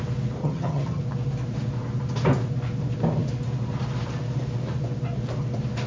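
Room tone: a steady low hum with a faint steady higher tone, and a couple of brief soft knocks about two and three seconds in.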